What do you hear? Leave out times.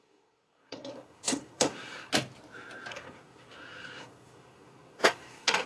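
Sharp metal clinks and short scraping stretches as a three-jaw lathe chuck is opened and a small turned steel part is taken out of its jaws.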